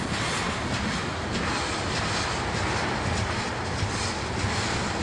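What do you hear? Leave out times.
Freight train of tank cars rolling past: steady rumble and rush of steel wheels on the rails, with a constant light clatter of wheels over the track.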